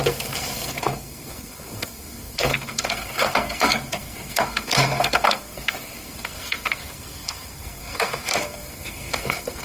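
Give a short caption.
Plastic bump-and-go toy car handled by hand: irregular clicks, taps and rattles of its plastic body and parts, coming in clusters with short pauses.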